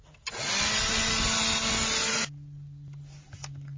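Handheld electric vacuum or blower clearing debris out of the cabin air filter housing. Its motor spins up with a rising whine and rush of air, runs steadily for about two seconds, then cuts off suddenly. A quieter steady low hum follows.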